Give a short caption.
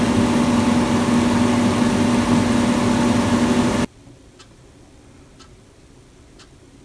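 Fried rice sizzling in a frying pan while it is stirred with a spatula.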